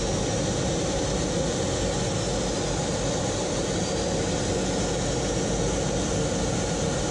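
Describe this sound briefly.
Jet trainer's engine heard from inside the cockpit in flight: a steady loud rush with a high whine that slowly rises and falls in pitch several times.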